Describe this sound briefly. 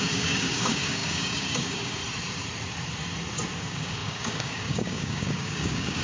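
Passenger coaches of a train rolling past on the track: a steady rumble of wheels on rails with scattered clicks.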